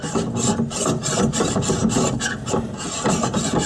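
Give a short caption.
KeyMod free-float handguard being screwed by hand onto an AR-15 barrel nut.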